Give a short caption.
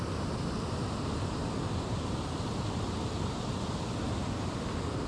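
Steady rush of river water spilling over a low dam close by, a constant, even noise with no change in level.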